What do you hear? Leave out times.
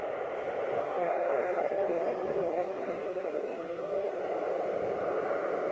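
Boeing 737-800's CFM56-7B turbofan engines at takeoff thrust through the takeoff roll, liftoff and climb-out: a steady high fan whine over broad engine noise.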